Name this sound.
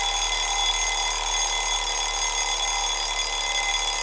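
alarm clock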